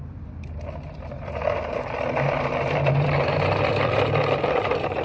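Hard plastic wheels of a toy dump truck rolling over rough asphalt make a gritty rattle that builds about one and a half seconds in. Under it runs a low, steady hum.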